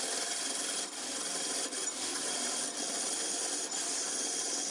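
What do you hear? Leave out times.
Wood being cut and scraped on a lathe with a turning tool: a continuous rough rasping full of small ticks, easing off briefly a few times.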